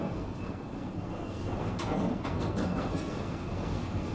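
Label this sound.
tram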